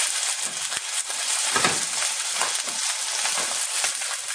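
Sirloin steak's fat edge sizzling and crackling in a hot frying pan as the fat renders off.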